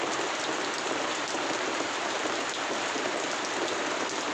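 A steady hiss and patter of falling water, with faint scattered ticks.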